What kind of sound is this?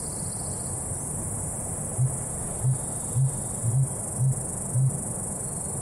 Soundscapes > Nature
AMBForst Grouse Calls, Cicadas ShaneVincent PCT25 20250715
Loud cicadas, and a healthy dosage of the low swooping male grouse call commonly found (and commonly hiker-confusing) in the Southern Sierras. This recording, along with the others in this pack, were taken during a 50-day backpacking trip along a 1000 mile section of the Pacific Crest Trail during the summer of 2025. Microphone: AKG 214 Microphone Configuration: Stereo AB Recording Device: Zoom F3 Field Recorder
birds, cicadas, field-recording, grouse